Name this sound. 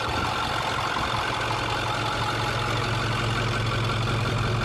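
diesel engine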